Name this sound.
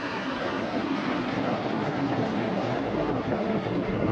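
jet aircraft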